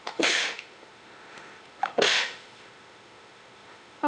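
A child sneezing twice, about two seconds apart, each a short sharp burst.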